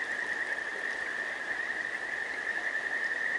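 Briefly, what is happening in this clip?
Steady night chorus of calling animals.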